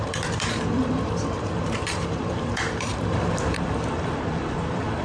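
A metal spoon clicking and scraping irregularly against a kadai as ground red-chilli masala is stirred into half-cooked chicken, with a steady background hiss.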